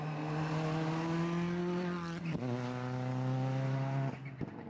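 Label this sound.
rally car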